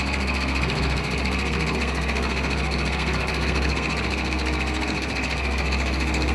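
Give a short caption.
Doosan wheeled excavator's diesel engine running steadily under load as it works its boom and bucket, with a higher whine that comes and goes.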